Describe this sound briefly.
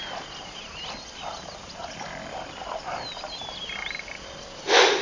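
Lions giving low growling calls now and then, over a steady bush background of faint high chirps.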